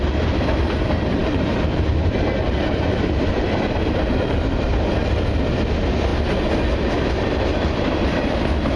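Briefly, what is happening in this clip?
Freight cars of a long mixed freight train, mostly covered hoppers, rolling steadily past close by: a loud, even rumble and clatter of steel wheels on the rails.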